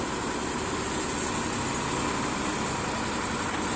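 Sonalika farm tractor's diesel engine running steadily while it hauls a rear scraper box through loose soil.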